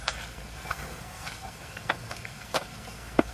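Footsteps on grass: six light, evenly spaced taps about two thirds of a second apart, over a low steady rumble.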